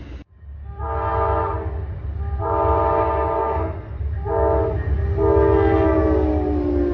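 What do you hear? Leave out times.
Amtrak GE P42DC diesel locomotive's multi-note air horn blowing the grade-crossing signal, long, long, short, long, over the low rumble of the approaching train. Before it.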